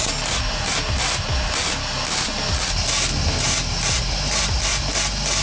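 MIG welder laying short stitch welds on exhaust tubing: bursts of crackling, frying hiss, about two to three a second, each cut off as the trigger is released.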